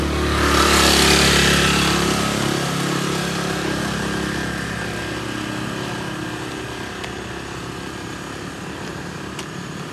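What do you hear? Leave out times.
A motorcycle passes close by from behind.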